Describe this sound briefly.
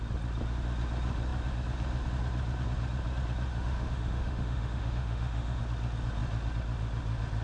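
Sport motorcycle engine running at low road speed, heard from the bike itself.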